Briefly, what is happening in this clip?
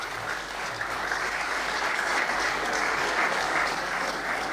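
Audience applause.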